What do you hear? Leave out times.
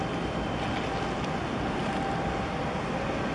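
Steady drone of a boat engine under water wash and wind noise.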